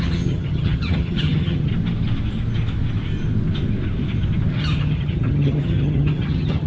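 Birds chirping and calling in short notes, some sliding down in pitch, over a steady low hum.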